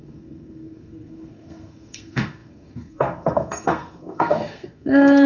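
Porcelain and ceramic pieces clinking and knocking against each other and the tabletop as they are handled, a run of sharp clicks starting about two seconds in. Near the end comes a short, steady, pitched tone lasting under a second.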